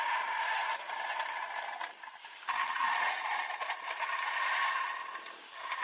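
Lark Streamliner test vehicle on the move: a steady hiss of rolling and running noise with light rattling. The sound changes abruptly about two and a half seconds in, where one clip cuts to another.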